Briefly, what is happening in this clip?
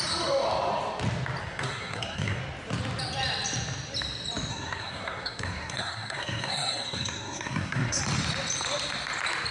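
Basketball being dribbled on a hardwood gym court, with a run of short bounces, under players' and spectators' voices calling out throughout.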